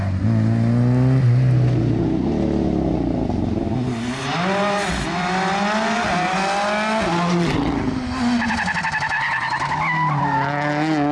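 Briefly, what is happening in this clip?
Rally cars at full throttle, one after another, each engine revving up and dropping in pitch again and again as it shifts through the gears.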